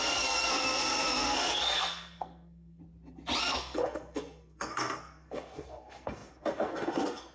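Cordless drill running steadily at speed for about two seconds, boring a handle hole through a drawer front through the guide hole of a cabinet hardware jig. Its pitch rises just before it stops. Then comes a string of short, irregular knocks and rattles.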